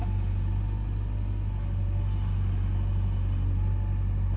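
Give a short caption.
JCB backhoe loader's diesel engine running steadily as it works, with a thin steady whine over the low drone.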